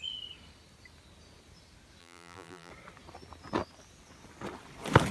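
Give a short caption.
Footsteps and scrambling on loose dry soil as a person climbs across a ditch and up its bank.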